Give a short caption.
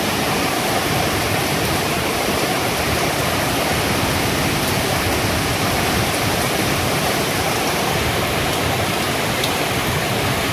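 Heavy tropical rain pouring down steadily onto paths, roofs and foliage.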